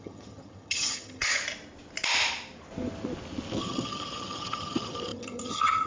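An aluminium Coke Zero can is opened. After a brief noise of handling, the pull tab cracks sharply about two seconds in, with a short hiss. The soda then fizzes faintly, and a metal straw clinks into the can near the end.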